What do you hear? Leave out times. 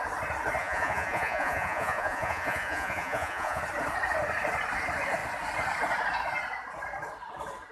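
Electric locomotive of a Rajdhani Express sounding one long horn blast as it approaches at full speed.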